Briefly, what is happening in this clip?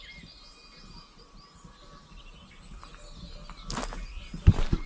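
Small birds chirping and singing in woodland.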